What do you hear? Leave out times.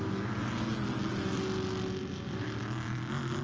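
Several Ultra4 4400-class off-road race cars racing on a dirt track, with more than one engine running at once. Their engines rev up and fall back repeatedly as the cars accelerate and shift.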